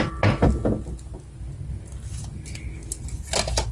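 Tarot cards being shuffled by hand: a quick run of card slaps that tapers off within the first second, then quiet, then a couple of card snaps shortly before the end as cards are drawn from the deck.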